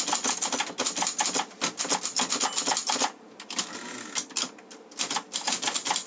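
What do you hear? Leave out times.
Clover 747TF Hangul manual typewriter being typed on fast.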